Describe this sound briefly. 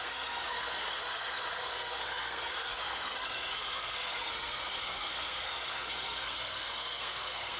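Hair dryer with a diffuser attachment running steadily, a rushing blow with a thin high whine.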